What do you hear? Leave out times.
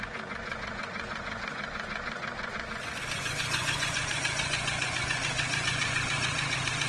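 Toyota D-4D four-cylinder turbodiesel engine idling.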